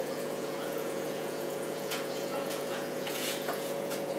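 Aquarium water trickling and splashing over a steady electric hum from the tank's pump, with a few brief drips or splashes in the second half.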